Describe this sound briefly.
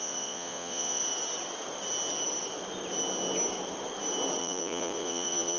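High-pitched insect call: a shrill whine pulsing in a steady, even rhythm, over a low rushing hiss.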